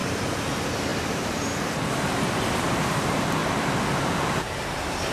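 Steady low rumble of outdoor background noise, dipping slightly about four and a half seconds in.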